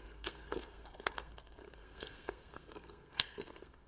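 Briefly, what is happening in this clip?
Close-miked chewing of crisp pa-ganghoe (rolls of blanched green onion).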